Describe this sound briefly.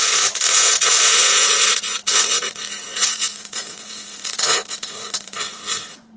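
Wire-feed welder arc crackling as it welds a steel oxygen-sensor bung onto the exhaust pipe.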